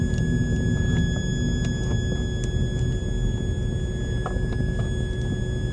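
A faint, steady high-pitched whine with fainter overtones above it, from a toroidal transformer core singing at the rate it is pulsed at, about 1.6 kHz. A low hum sits under it, with a few faint clicks as magnets are shifted on the core.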